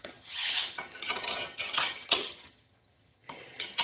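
Small metal parts and tools clinking and scraping as they are handled: a soft scrape, a few sharp clinks, a short pause, then more clinks near the end.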